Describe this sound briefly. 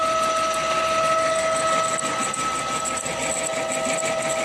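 End mill on a vertical milling machine cutting slots in steel wood-chipper knives: a loud, steady high-pitched whine of the cut over the running machine.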